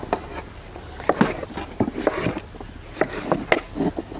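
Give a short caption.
Kitchen knife cutting the rind off a muskmelon and knocking against a plastic cutting board.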